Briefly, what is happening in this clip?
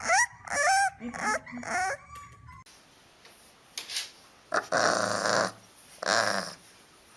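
Bulldog puppies barking.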